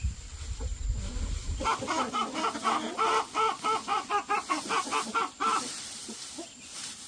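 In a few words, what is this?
chicken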